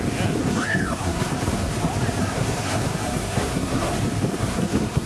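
Wind buffeting the microphone on a moving motorboat, over the engine's steady drone and the rush of water, with a few faint distant shouts.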